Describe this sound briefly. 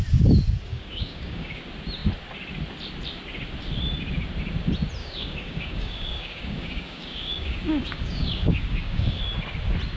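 Several small birds singing and calling: short repeated chirps and quick downward-sliding whistles.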